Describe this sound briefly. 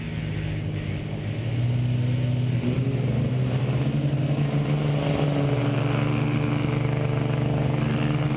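Diesel pickup truck engines running on a sand drag run.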